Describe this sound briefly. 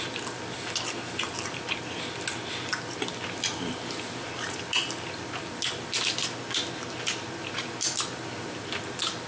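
A person chewing and biting barbecue pork ribs held in the hands, close to the microphone. The sound is a run of short, irregular mouth clicks and smacks.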